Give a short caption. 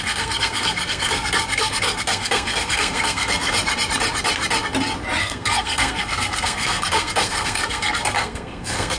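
Wire whisk beating a foamy gelatin mixture in a nonstick saucepan: fast, steady scraping and clinking strokes against the pan.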